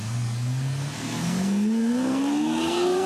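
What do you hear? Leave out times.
Lamborghini Aventador LP700-4's V12 engine pulling away hard.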